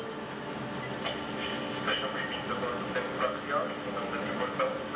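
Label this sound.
machinery hum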